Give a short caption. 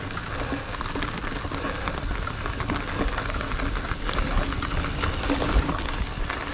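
Mountain bike riding along a dirt woodland trail: a steady rush of tyre and wind noise with many small clicks and rattles as the bike goes over bumps, and a low wind rumble on the microphone.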